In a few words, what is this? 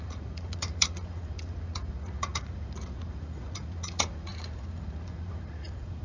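clicks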